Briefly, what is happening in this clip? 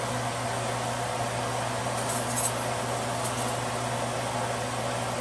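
A steady mechanical hum, like a kitchen fan or appliance running, with a few light ticks of a knife against a ceramic plate.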